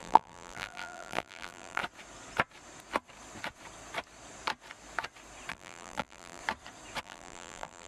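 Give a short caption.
Hand hoe chopping into packed earth around the base of a wooden post.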